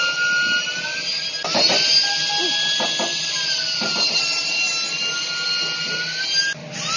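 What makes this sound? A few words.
trim router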